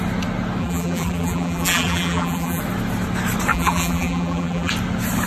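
Pages of a hardcover book being turned and handled: a brief paper rustle about one and a half seconds in, then a few light clicks and taps, the sharpest near four and a half seconds in. A steady low hum runs underneath.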